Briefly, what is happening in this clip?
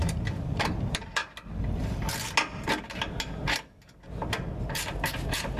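Ratchet wrench clicking in quick runs as a 13 mm bolt is tightened down.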